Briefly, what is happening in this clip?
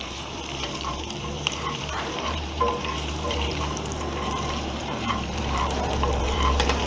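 Chopped onion, garlic and sweet pepper sizzling in oil in a frying pan, with a spatula scraping and stirring through them now and then.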